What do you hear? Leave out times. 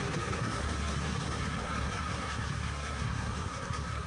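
Diesel engine of a Kubota DC-70 tracked combine harvester running.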